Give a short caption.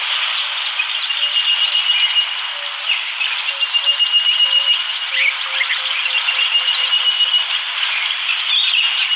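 Birds calling.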